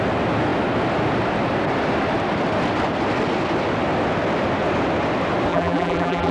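Fast-flowing mountain river rushing over rocks: a loud, steady wash of water.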